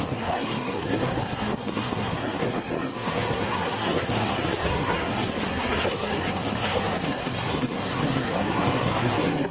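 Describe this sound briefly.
Container freight train's loaded flat wagons rolling past at close range: a steady, loud noise of steel wheels running on the rails, with a few brief faint wheel squeals.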